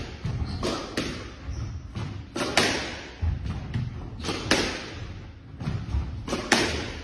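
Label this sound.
squash ball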